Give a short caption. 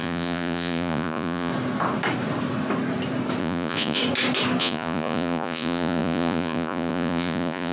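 A long metal knife scraping and tapping on a plastic cutting board as fish-cake paste is spread and cut into strips: irregular clicks and scrapes, in clusters, over a steady low hum.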